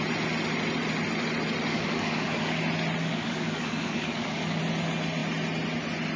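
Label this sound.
excavator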